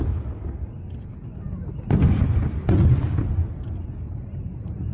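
Fireworks going off: three sudden bangs, each with a short rumbling tail. Two come close together about two and three seconds in, and a third comes near the end, over a steady background din.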